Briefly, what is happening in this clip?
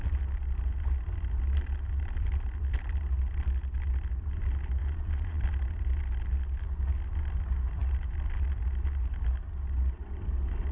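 Bicycle riding along a gravel path, heard from a handlebar camera: a steady low rumble of wind and vibration on the microphone, with tyre noise on the gravel and many scattered sharp clicks and rattles.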